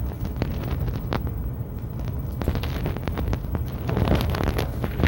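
Scattered light clicks and knocks at an irregular pace, coming more often near the end, over a low steady hum.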